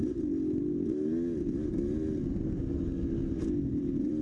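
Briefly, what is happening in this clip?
Dirt bike engine ridden off-road.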